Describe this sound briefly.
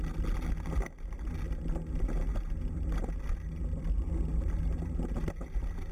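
Dryland mushing rig rolling fast over a dirt forest trail behind a running dog, with wind buffeting the microphone: a steady heavy rumble scattered with small rattles and knocks from the bumpy ground.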